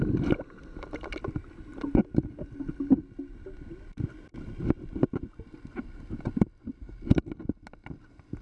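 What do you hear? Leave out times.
A camera going into the sea and recording underwater.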